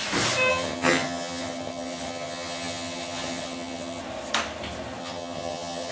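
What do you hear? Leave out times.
Schindler hydraulic elevator: a couple of clicks as a car button is pressed.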